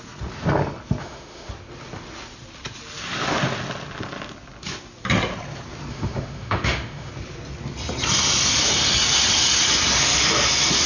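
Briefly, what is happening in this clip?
A large foam sponge squished and squeezed in soapy suds in a sink, a few separate wet squelches.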